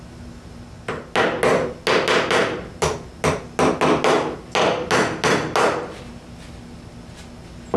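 A small steel hammer taps epoxy-coated mosaic pins down into the drilled holes of a wooden knife handle on a workbench: about fifteen quick, sharp taps over some five seconds, seating the pins. A short rubbing sound follows near the end.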